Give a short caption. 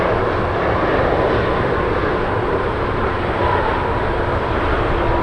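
Jet engines of an Air China Airbus A330-300 airliner as it comes in to land.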